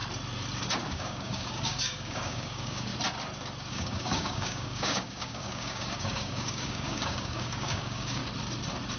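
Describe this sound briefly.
A homemade noise machine of wooden beams and chains, driven by a small engine. The engine runs steadily underneath while the machine's wooden arms knock and clatter irregularly.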